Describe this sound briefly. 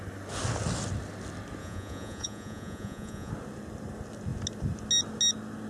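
A handheld SOEKS electromagnetic-field detector beeping.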